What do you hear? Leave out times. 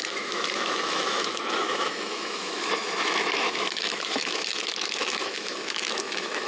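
Plastic drink sachets crinkling and rustling as they are handled and opened, with scattered small clicks.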